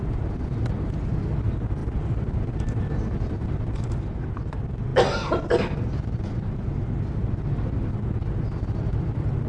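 Steady low rumble of room noise, with a person coughing twice in quick succession about four and a half seconds in.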